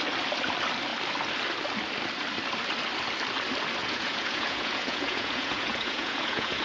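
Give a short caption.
Muddy rainwater runoff flowing fast down a shallow grassy channel: a steady rush of water.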